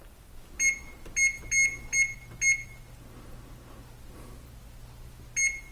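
Electric range's touch-keypad beeping as its timer is set for 10 minutes: five short identical beeps in quick succession about a second in, then one more near the end.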